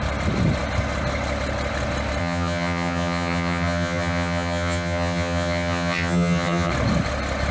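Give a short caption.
Caterpillar 3126 inline-six turbo diesel in a Freightliner FL80 truck idling steadily.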